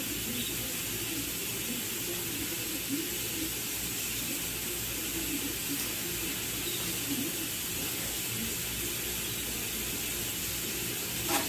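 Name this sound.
room noise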